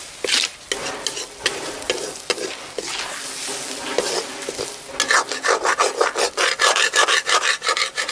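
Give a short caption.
Slotted steel spatula scraping and stirring scrambled egg and tomato around a metal kadai in quick rasping strokes, over a light sizzle of frying.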